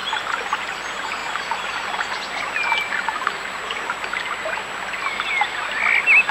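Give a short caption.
Shallow stream running steadily under many short songbird chirps and calls. There are a few brief louder noises.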